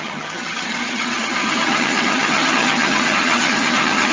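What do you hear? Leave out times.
Stock car's V8 engine being started: a few clicks.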